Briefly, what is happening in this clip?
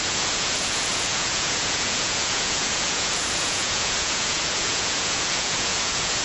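Steady, even static hiss with no change in level.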